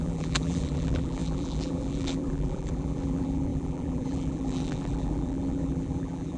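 A motor engine running with a steady drone. Its lower tones drop away about a second in while a higher hum continues. A few light clicks and taps sound as a flounder is handled on a plastic measuring board.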